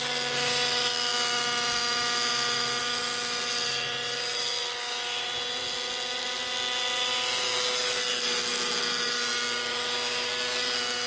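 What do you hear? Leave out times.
Align T-Rex 600 nitro radio-controlled helicopter in flight, its O.S. 55 glow engine and rotors making a steady whine. The pitch bends up and down a little, and the sound swells as it passes.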